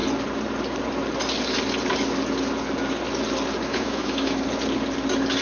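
Battered Oreos deep-frying in a small saucepan of hot oil: a steady bubbling sizzle, with a few light taps of a fork in the pan.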